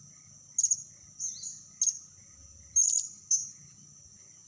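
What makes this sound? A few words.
hanging parrot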